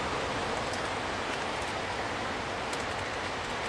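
Steady background noise with no clear source, with a couple of faint short ticks, one about a second in and another near the end.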